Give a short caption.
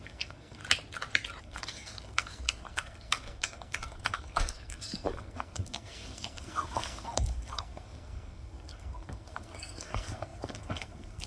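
Welsh corgi chewing and biting into a whole raw chicken: irregular wet crunches and clicks of teeth.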